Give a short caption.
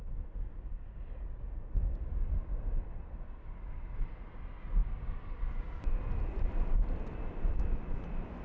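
Wind buffeting the microphone.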